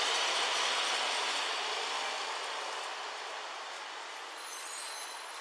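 A large truck driving past on the street, a steady rushing noise that is loudest at first and fades as it moves away.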